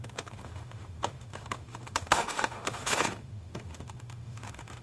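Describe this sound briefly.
A cardboard Funko Pop box and its clear plastic blister insert being handled and opened, giving scattered light taps and clicks. A few louder crackles of stiff plastic stand out.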